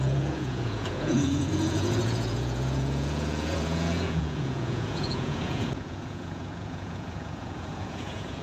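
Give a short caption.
Passenger jeepney's diesel engine heard from inside the passenger cabin while driving, its pitch climbing and dropping several times as it speeds up through the gears and slows again.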